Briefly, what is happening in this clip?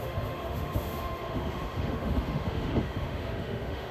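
Steady machine rumble with a faint steady hum.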